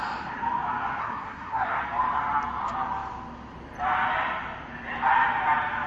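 A police car's roof loudspeaker playing a recorded spoken warning announcement, the voice thin, with little low end, coming in short phrases with gaps between them.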